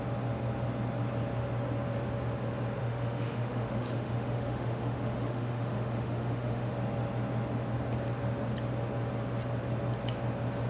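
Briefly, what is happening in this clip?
Window air conditioner running with a steady low hum, with a few faint clicks over it.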